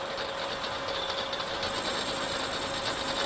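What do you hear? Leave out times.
Metal lathe running under a light boring cut, a small high-speed-steel boring bar cutting inside a gear's bore: a steady machine hum with a constant tone and a hiss of cutting.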